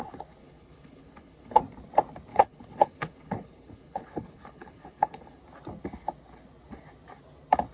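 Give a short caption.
Hard plastic toy parts of a Mighty Fleet Titans toy garbage truck clicking and clattering as its grabber arm is worked by hand and knocks against a small plastic garbage can.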